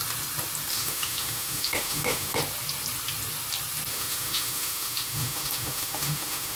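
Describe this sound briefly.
Raw plantain slices deep-frying in hot oil, a steady sizzle full of fine crackles.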